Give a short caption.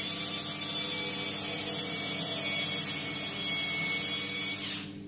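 Bosch cordless drill boring into a wooden door at the door knob's screw hole.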